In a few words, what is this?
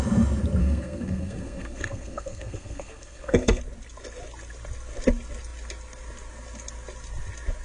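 diver bubbles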